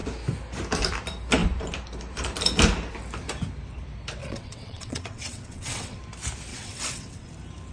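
Door being opened: clicks and knocks from the knob and latch as it swings open, then softer scattered footsteps.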